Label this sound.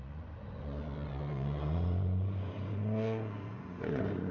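semi truck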